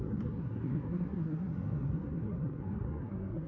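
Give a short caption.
Airbus A319 jet engines at takeoff thrust as the airliner lifts off and climbs away.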